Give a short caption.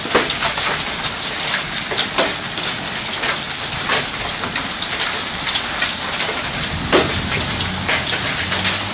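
Hail and heavy rain pelting wet brick pavers: a steady hiss of rain with many sharp, irregular clicks of small hailstones striking the hard surface.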